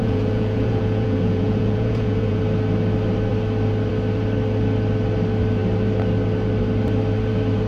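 Steady electrical hum of a facial treatment machine running while its handpiece is worked over the face, with a constant low drone and a thin steady tone above it.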